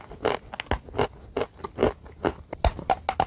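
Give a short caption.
Dry chalk being bitten and chewed.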